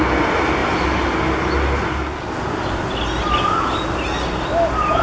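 A low steady rumble, with short whistled bird calls from about two and a half seconds in: several brief notes at different pitches, some sliding up or down.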